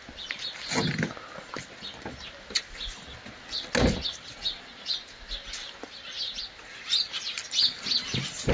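Small birds chirping in short repeated calls, with one sharp knock about halfway through and a dull thud near the end.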